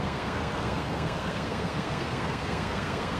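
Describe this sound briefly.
Mountain stream water running over rocks: a loud, steady rushing.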